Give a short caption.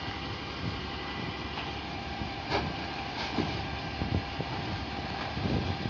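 Rear-loading bin lorry running steadily while its hydraulic bin lift raises and tips wheelie bins.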